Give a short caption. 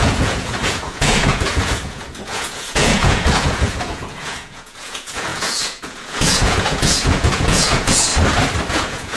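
Sharp thuds and slaps from a kickboxing combination of hooks, uppercuts and roundhouse kicks, with quick footwork on foam mats between.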